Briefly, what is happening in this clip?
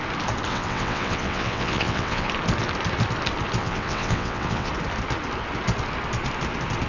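Computer keyboard typing from an added ambience track: a continuous run of irregular key clicks over a steady hiss of rain.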